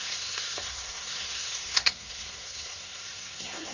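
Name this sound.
frying food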